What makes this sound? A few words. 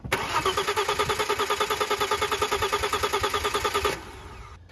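engine cranking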